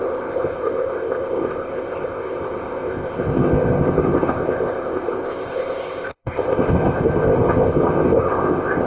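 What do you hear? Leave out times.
Scuba diving heard through an underwater camera: a steady watery hiss and rumble.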